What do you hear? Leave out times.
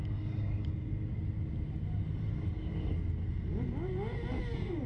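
A column of motorcycles riding past one after another, their engines running and revving, with the pitch rising and falling as each bike goes by.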